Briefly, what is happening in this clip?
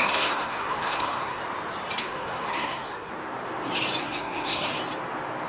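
A log rocking chair with a steel frame being rocked on gravel.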